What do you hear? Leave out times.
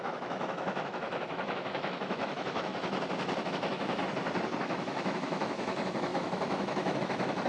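Steam-hauled train with German class 50 and class 52 steam locomotives approaching, its exhaust and running noise growing steadily louder as it nears.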